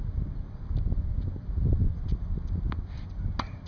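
Wind rumbling on the microphone, with a few sharp pops near the end as a tennis ball is struck by a racket on a backhand.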